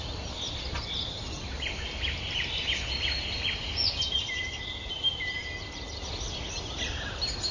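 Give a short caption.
Many small birds chirping, trilling and calling over one another in a continuous chorus, over a steady low background noise.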